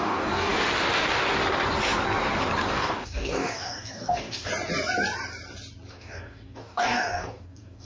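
A rustling, hissy noise for the first three seconds, then small puppies playing tug-of-war over a jumper with short squeaky whimpers and yips, and a sharp loud yelp near the end.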